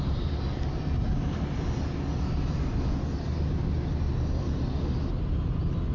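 Steady low rumble of wind buffeting the camera's microphone, flickering without any clear tone.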